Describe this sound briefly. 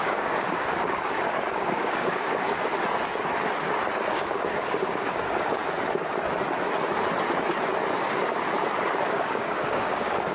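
Steady rush of running floodwater, an even hiss-like roar that neither swells nor breaks.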